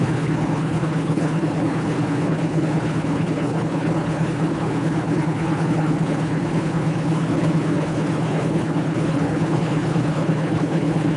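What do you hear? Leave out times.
Large multi-cylinder diesel generator set running at a steady speed, a deep even hum with no change in pitch.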